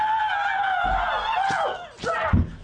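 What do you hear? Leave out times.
A person screaming.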